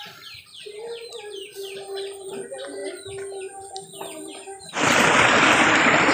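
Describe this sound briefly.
A bird chirping over and over in quick, short, falling notes, with a faint steady hum beneath.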